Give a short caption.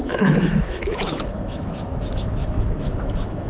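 A hooked bass being played in to the bank.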